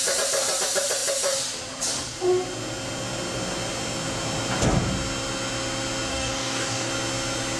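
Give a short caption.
Okuma & Howa Millac 630H horizontal machining center powered up and running, a steady machine hum with several constant tones.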